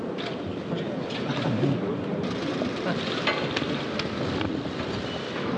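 Indistinct murmur of several voices in a large hall, with a few scattered sharp clicks.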